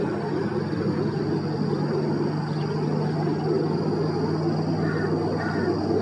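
A steady engine drone with a low hum and a thin high whine, starting right after an abrupt cut at the very beginning.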